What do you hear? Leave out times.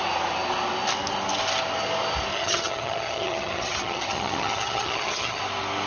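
Hart stick vacuum running on carpet.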